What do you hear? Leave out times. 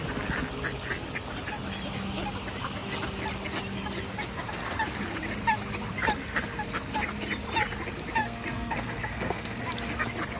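A flock of waterfowl, mostly mallards, quacking: many short calls overlapping throughout.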